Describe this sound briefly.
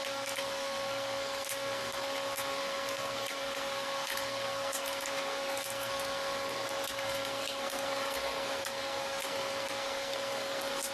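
Tubeless rim tape being pulled off its roll, stretched and pressed into a bicycle wheel's rim bed.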